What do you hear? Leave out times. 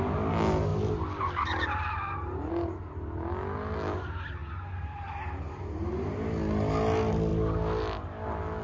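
A car skidding in slides: its engine revs rise and fall again and again while the tyres squeal.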